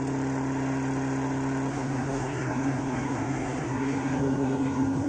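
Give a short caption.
Small portable engine of rail-welding gear running steadily at a constant speed, with a steady hum and a faint hiss above it.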